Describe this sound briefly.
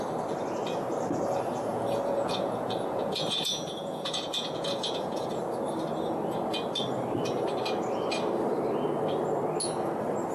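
Metal clinks and knocks as the finned aluminium cylinders and head of a two-stage air compressor pump are handled and fitted onto the crankcase, coming in irregular clusters of short taps over a steady background hiss.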